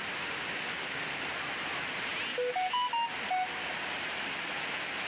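Storm floodwater rushing and churning along a flooded street and sidewalk, a steady loud wash of water. About two and a half seconds in, a short run of clear pitched notes, stepping up and then back down, sounds for about a second over it.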